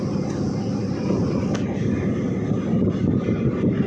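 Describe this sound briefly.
Diesel lorry running on the road, heard from inside its cab.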